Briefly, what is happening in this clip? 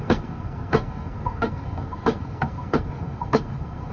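Hand-pump garden pressure sprayer being pumped up.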